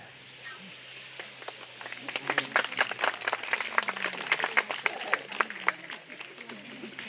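Audience clapping, starting about two seconds in and dying away about four seconds later, as the band is introduced.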